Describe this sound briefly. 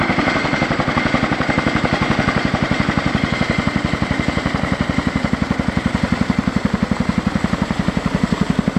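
CH-47 Chinook tandem-rotor helicopter flying.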